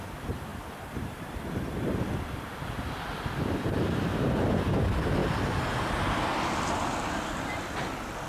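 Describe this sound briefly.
Street ambience.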